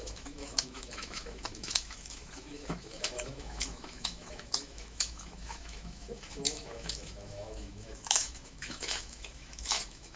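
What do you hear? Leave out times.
Close-up crunching and chewing of mimi singju, a salad of crushed dry noodles and raw shredded cabbage, eaten by hand. Irregular crisp crunches.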